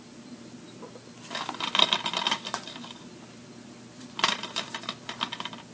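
DVD and Blu-ray cases being handled and turned over by hand: two bursts of quick plastic clicks and scraping, about one and a half seconds in and again about four and a half seconds in.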